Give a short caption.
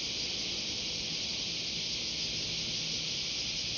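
Dense insect chorus: a steady, high, hissing buzz that holds level throughout, with faint low hums underneath.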